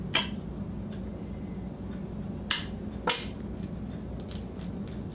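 Three sharp knocks of a kitchen knife on a wooden cutting board while small garlic cloves are cut and smashed, one soft knock early on and two louder ones close together past the middle.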